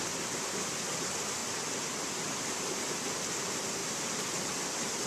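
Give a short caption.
Rocky stream rushing and cascading over boulders: a steady, even, hissing water sound.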